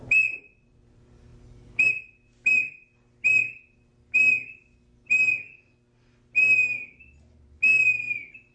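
A whistle blown in eight short blasts at one high pitch, unevenly spaced, each tailing off with a slight drop in pitch.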